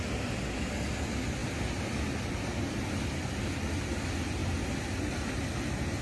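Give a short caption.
Steady rushing of a waterfall and river.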